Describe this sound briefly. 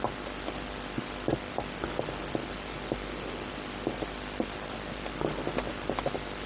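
Small, irregular clicks and taps of steel tweezers against the metal plate of an FE 233-69 jump hour watch movement as a part that won't line up is nudged and jiggled into place, over a faint steady hum.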